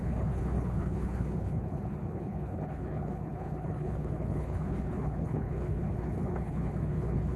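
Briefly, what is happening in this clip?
Cab interior of a semi truck at highway speed.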